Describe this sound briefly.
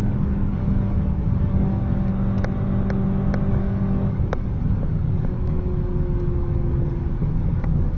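Honda Civic Type R FN2's 2.0-litre K20 i-VTEC four-cylinder engine heard from inside the cabin at track speed, its note slowly rising as it pulls.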